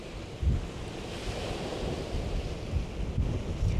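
Wind rumbling on the microphone over a steady hiss of sea and wind, with a couple of short low thumps.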